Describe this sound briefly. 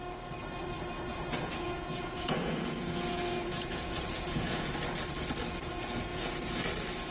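EMC901 electric motor wrecker running, its hydraulic pump motor giving a steady whine.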